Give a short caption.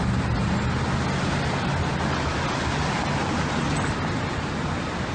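City street traffic: cars and vans driving past.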